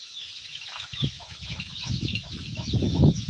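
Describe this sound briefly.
Chickens clucking in the background.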